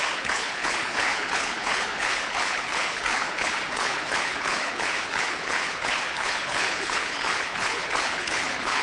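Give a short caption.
A large audience applauding in a hall, bursting in as the last sung note ends.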